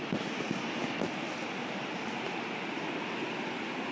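Steady rush of water at a mill's water wheel, with a few sharp clicks or knocks in the first second.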